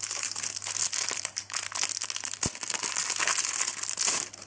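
Foil trading-card packet crinkling as it is handled and torn open, a dense crackle that eases off near the end. A single low knock about two and a half seconds in.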